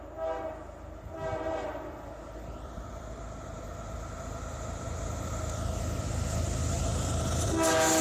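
A CSX GE ES40DC diesel locomotive leading an intermodal freight train sounds its horn in three short blasts, then one loud blast about seven and a half seconds in as it reaches the camera. Its rumble grows steadily louder as it approaches.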